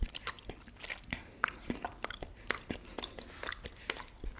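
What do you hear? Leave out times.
Wet mouth sounds close on the microphone: fingers being sucked and licked, with many irregular smacks, pops and clicks of lips and tongue.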